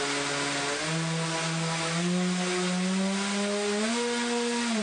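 Twin brushless outrunner electric motors (Hobby Lobby Atlas 5030/16) spinning 18x12 APC propellers in a static run-up, giving a loud, pitched whirring drone. The pitch steps up with the throttle over the first couple of seconds, holds high, and then falls steeply as the throttle is cut near the end.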